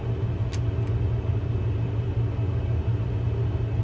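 A steady low background hum, with one sharp small click less than a second in and a fainter one just after, from the metal parts of a Daiwa Saltist LD30 lever drag reel being handled as its lever drag arm is nested onto the ramp.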